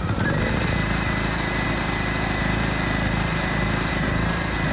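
Bajaj-M 5000 PS portable petrol generator running just after being pull-started: about half a second in it picks up to a steady speed and then runs evenly, a hum with a steady high whine over it.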